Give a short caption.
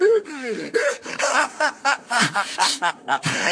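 A man laughing loudly in a long run of short, rhythmic "ha" bursts.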